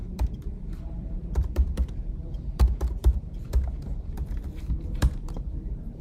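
Typing on a computer keyboard: irregular key clicks, with a few louder keystrokes among them.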